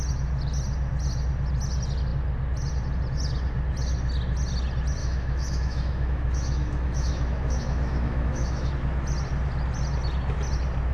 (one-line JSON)
{"title": "Gral. César Díaz, Montevideo, Departamento de Montevideo, Uruguay - powerplant drone", "date": "2021-11-06 11:49:00", "description": "Montevideo diesel powerplant - Central Termoelectrica \"José Batlle y Ordóñez\" - with 4 generators with a total output of 343 MW. In this recording we hear 1! generator.", "latitude": "-34.89", "longitude": "-56.20", "altitude": "6", "timezone": "America/Montevideo"}